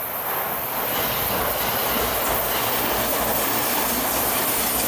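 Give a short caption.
A level-crossing warning bell rings in an evenly repeating ding.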